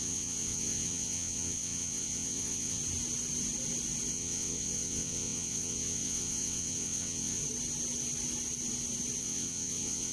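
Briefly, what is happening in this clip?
A steady high-pitched electric whine over a constant hiss, with a low hum beneath, from powered repair-bench equipment running unchanged.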